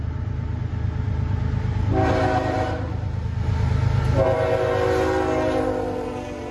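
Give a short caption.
A CSX ST70AH-T4 freight locomotive approaches and passes, its horn sounding the long-long-short-long grade-crossing signal over the diesel's low rumble.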